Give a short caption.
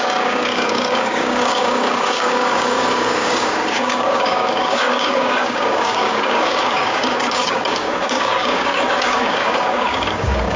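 Stepper motor and gear drive of a kinetic wire bird sculpture running: a steady whine with scattered clicks and ticks from the mechanism.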